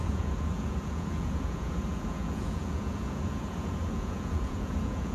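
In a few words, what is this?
train doors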